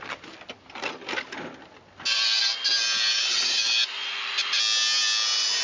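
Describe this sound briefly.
Handheld grinder with a cut-off wheel cutting through the rusted sheet steel of a mower grass-catcher basket: a loud, steady, high whine with a grinding hiss.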